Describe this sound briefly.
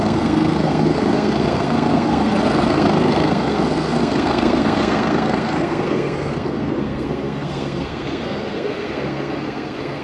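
Hospital helicopter's rotor and turbine engine running loud and steady.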